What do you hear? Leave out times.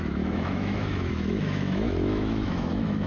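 250 cc dirt bike engine running while the bike is ridden, its pitch rising and falling with the throttle.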